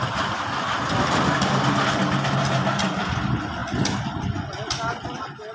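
Construction material hoist's winch running as its skip is lowered down the steel lattice mast. It starts suddenly, runs loud with a steady hum through the middle, and eases off near the end.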